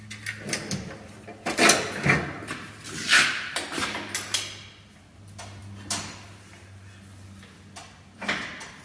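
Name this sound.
metal tools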